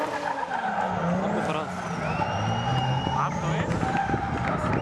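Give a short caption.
BMW E36 drift car's engine revving up and down over and over as it slides through the course, with tyres squealing and skidding.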